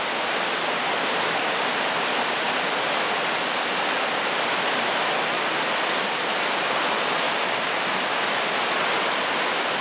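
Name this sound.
waterfall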